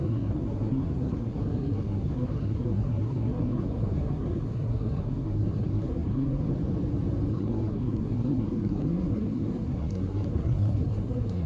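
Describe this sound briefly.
Car being driven along the road: a steady low rumble of engine and tyre noise.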